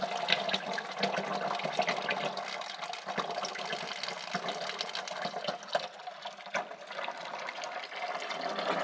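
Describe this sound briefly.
Used engine oil pouring in a steady stream from the opened sump drain of a Spra Coupe 7660 sprayer, splashing into a bucket and onto wrenches lying below.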